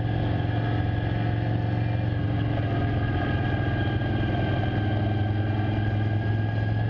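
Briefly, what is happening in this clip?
Late model stock race car's V8 engine running hard at racing speed, heard on board. The pitch is fairly steady, dipping and rising a little.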